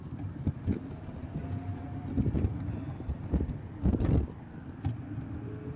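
City traffic heard from a moving bicycle: a steady low rumble of cars and tyres, with knocks and rattles from the bike over the pavement and a louder rumble about three and a half seconds in.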